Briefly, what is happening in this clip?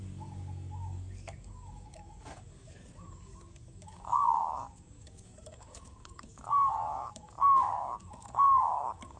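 Caged zebra dove (perkutut) cooing.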